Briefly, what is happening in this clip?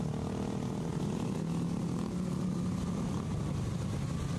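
Motor scooter riding in traffic: its engine runs steadily under wind and road noise.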